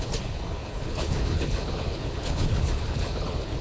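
Passenger train running along the track, heard from inside the carriage: a steady low rumble with scattered clicks from the wheels on the rails.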